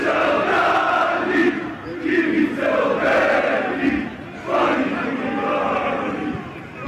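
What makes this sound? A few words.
crowd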